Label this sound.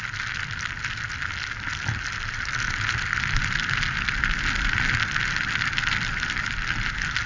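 snowboard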